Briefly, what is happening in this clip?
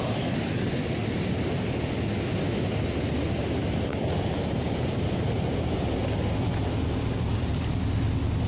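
Steady rush of a small rocky waterfall swollen with flood runoff, pouring into standing floodwater.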